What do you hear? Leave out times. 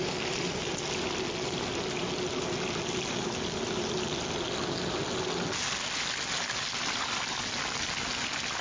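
Battered chicken deep-frying in large pots of hot oil, the oil sizzling and crackling steadily.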